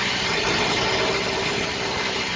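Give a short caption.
Needle gun hammering steadily against corroded steel hull plating, chipping rust and pits back to bright metal.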